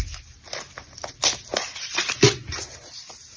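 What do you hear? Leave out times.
Packaging being pulled and torn off a doll's hands and legs: irregular tearing and crinkling with scattered sharp snaps.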